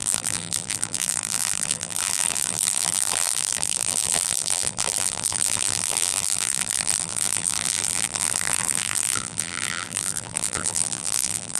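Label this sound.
plastic bag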